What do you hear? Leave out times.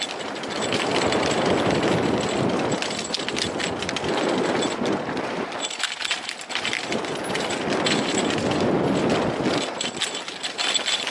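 Mountain bike rattling and clinking over bumps as it rides fast down a dirt trail, with wind rushing over the helmet-mounted microphone.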